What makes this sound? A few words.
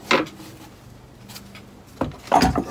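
engine parts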